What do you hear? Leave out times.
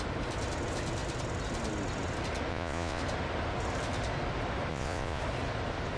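Steady, loud roar of wind and big ocean surf, heaviest in a low rumble, with no engine note or voices standing out.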